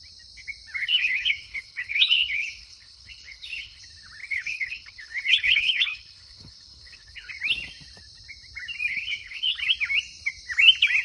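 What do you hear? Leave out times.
Black-crested bulbuls singing: short, quick chirping phrases, one after another with brief gaps, over a steady high-pitched drone.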